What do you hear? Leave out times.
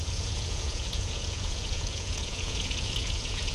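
Sirloin tip roast sizzling as it sears in a Dutch oven set right on hot charcoal. The loud, steady sizzle starts the moment the meat goes in, over a low rumble.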